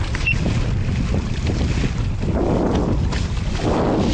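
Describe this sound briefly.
Strong wind buffeting the microphone while a pedal kayak crosses choppy lake water.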